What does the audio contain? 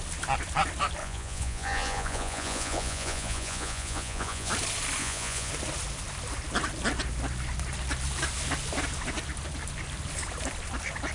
Several types of ducks swimming in a lake at the park of Athalassa in Nicosia, Cyprus.
The recording took place on November of 2018.